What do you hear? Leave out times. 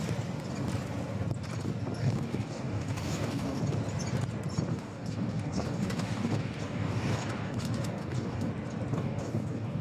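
Steady road noise and rattling from riding in an open vehicle, with frequent small knocks and jolts.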